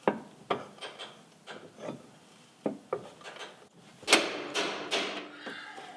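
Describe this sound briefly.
Ratchet wrench with a pipe cheater bar loosening a rusted leaf-spring shackle bolt: irregular ratchet clicking and metal scraping as the nut is worked.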